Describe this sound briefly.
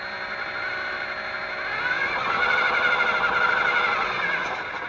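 Toy Linde forklift converted to radio control, its small electric drive motor and gearbox whining as it drives.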